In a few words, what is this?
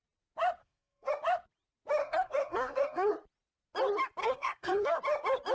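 dog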